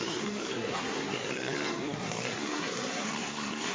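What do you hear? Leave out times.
Several demolition derby cars' engines running and revving hard together, rising and falling in pitch as the cars ram one another, with a few sharp bangs of metal on metal from the collisions.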